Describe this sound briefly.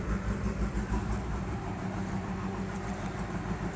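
A low, steady engine hum.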